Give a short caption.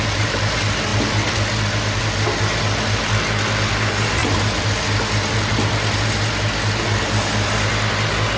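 Automatic rotary nail polish filling and capping machine running: a steady machine hum with a few sharp clicks from its moving mechanisms.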